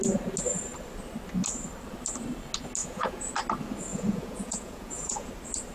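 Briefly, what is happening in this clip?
Computer mouse buttons clicking faintly and irregularly, about twenty sharp clicks, as strokes of handwriting are drawn with the mouse in a paint program.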